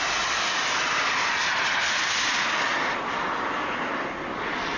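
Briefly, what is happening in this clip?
Radio-controlled model jet's turbine engine at full power on its takeoff run.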